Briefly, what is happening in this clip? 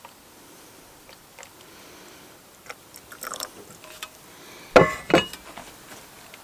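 Kitchenware being handled: scattered clinks and knocks of dishes and utensils.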